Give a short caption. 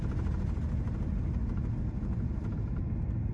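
Loud rumble inside the cabin of an SAS Airbus A330-300 rolling out on a wet runway just after landing.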